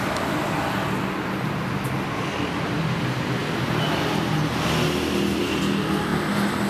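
Steady traffic noise: road vehicles running, with a constant low hum.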